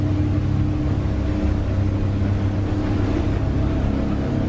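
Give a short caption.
Tour boat's engine running steadily at cruising speed, heard from inside the cabin: an even low drone with a constant hum, under a steady rushing hiss of the boat moving through the water.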